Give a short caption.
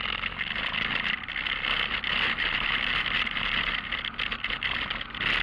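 Off-road vehicle's engine idling steadily.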